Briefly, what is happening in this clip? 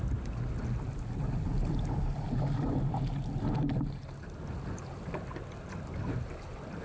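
Wind buffeting the microphone and water rushing and splashing against the hull of a Sunfish sailing dinghy under way.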